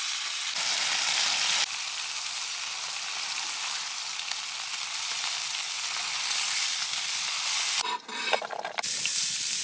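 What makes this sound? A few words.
frying food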